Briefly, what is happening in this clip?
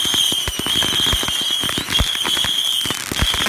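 Fireworks going off nonstop: a dense, irregular stream of pops and crackles as burning balls are shot back and forth, with a steady high-pitched whine running underneath.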